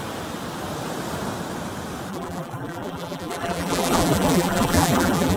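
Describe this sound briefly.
Ocean surf breaking and washing up a sandy shore. It comes in three swells.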